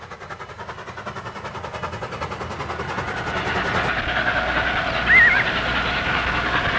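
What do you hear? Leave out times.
Denver & Rio Grande Western narrow-gauge K-37 class 2-8-2 steam locomotive No. 493 working a freight train, starting faint and growing steadily louder as it approaches and passes close by.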